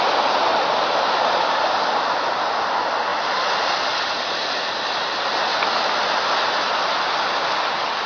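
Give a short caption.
Steady rush of surf washing on the shore, swelling and easing slowly.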